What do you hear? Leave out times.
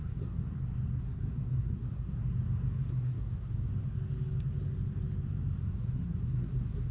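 Steady low rumble of wind buffeting an action camera's microphone.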